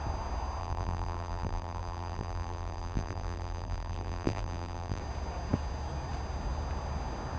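Steady outdoor background noise with a low rumble, broken by four or five faint knocks spaced a little over a second apart.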